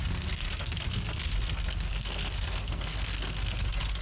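Hail hitting the car's roof and windshield, heard from inside the cabin as a dense, rapid patter of clicks. Under it runs the low rumble of the car driving.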